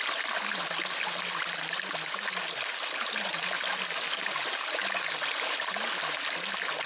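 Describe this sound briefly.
Steady running-water sound like a trickling stream.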